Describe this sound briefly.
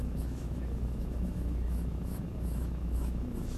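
Mechanical pencil scratching on paper in short, irregular sketching strokes.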